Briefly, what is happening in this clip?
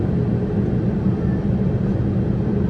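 Boeing 787-8 cabin noise in flight: a steady, even rush of engine and airflow noise, strongest in the low range, with no change in level.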